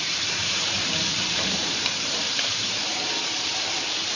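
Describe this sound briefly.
Horse mackerel frying in hot oil in a wok.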